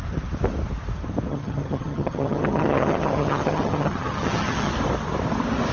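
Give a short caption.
Motor traffic passing on a town street, heard from a moving bicycle, with wind rumbling on the microphone.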